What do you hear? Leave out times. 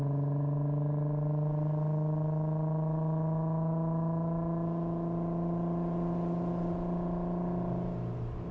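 Car engine pulling steadily while driving, its note slowly rising and falling with road speed.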